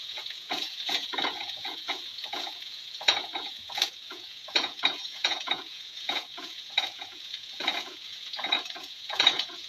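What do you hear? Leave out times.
A spatula stirring and scraping sautéing shallots, ginger and mustard and cumin seeds in a hot oiled pan, in many irregular strokes over a steady sizzle.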